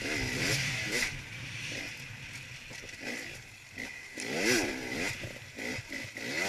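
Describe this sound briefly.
Enduro motorcycle engine heard from on the bike, revving up and down in repeated quick surges with short drops between them as the throttle is worked over rough dirt.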